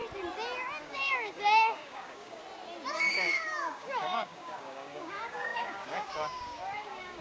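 High-pitched children's voices calling and squealing without clear words, coming and going, the loudest about one and a half seconds in.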